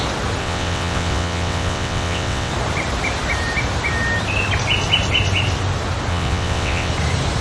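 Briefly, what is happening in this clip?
Leaves rustling in the wind as a steady hiss, with birds chirping in short, high, scattered calls.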